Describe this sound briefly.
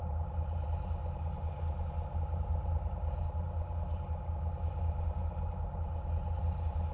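Catamaran water bus's engines running steadily at cruising speed: a constant low rumble with a steady hum of several tones over it.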